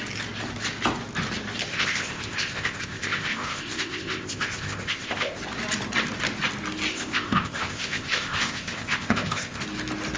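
Two-and-a-half-week-old Labrador puppies suckling from their mother: many quick, faint, irregular wet clicks and smacks.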